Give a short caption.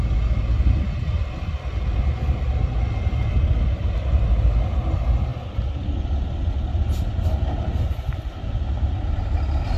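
International DT466 7.6-litre straight-six diesel of a 1998 International 4900 truck running, a continuous rumble that swells and eases slightly in level.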